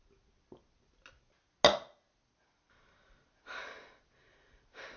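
A person gulping water from a plastic cup with a few faint swallowing ticks, then one short, sharp, loud sound about two seconds in. It is followed by two heavy out-breaths, from someone out of breath after a bike ride.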